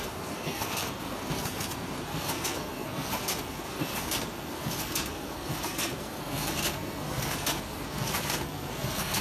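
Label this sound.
die-cutting machine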